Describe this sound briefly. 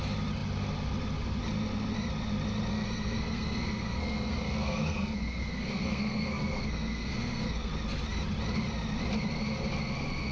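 Triumph Tiger 800 XCX's three-cylinder engine running under way on a dirt trail, its note rising and falling as the throttle opens and closes.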